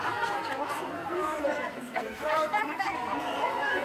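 Crowd of marchers chattering, many voices overlapping at once with no single speaker standing out.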